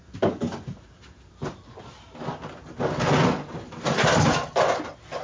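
Scattered knocks and rustling from a person handling things and moving about, with a longer, louder rustle about two and a half to four and a half seconds in.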